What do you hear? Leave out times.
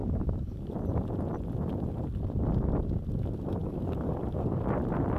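Mountain bike rolling downhill on a gravel forest track: tyres crunching and the bike rattling over the bumps in quick irregular knocks.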